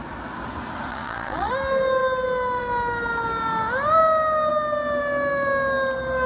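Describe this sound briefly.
Traffic and engine noise.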